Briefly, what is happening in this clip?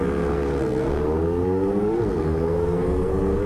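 Suzuki motorcycle engine and exhaust heard from the rider's seat under hard acceleration.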